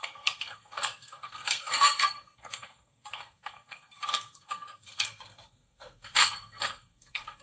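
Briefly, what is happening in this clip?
Hard plastic and metal parts clicking, knocking and rattling as the dryer stand's black plastic five-leg caster base, its metal hub plate and center pole are fitted together by hand.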